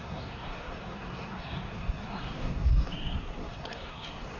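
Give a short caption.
River water running and rippling around a wading angler.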